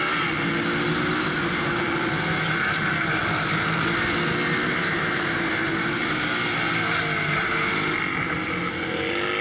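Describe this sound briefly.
Onboard sound of a 250 cc supermoto motorcycle engine being ridden hard, its pitch rising and falling over and over as it revs out and shifts through corners, under a steady rush of wind on the microphone.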